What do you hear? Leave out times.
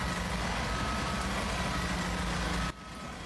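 Steady engine-like mechanical noise with a strong low hum.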